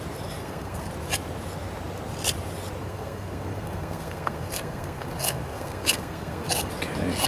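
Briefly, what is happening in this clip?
Habilis Bush Tools Trapper knife shaving wood to taper a bow-drill spindle to a point.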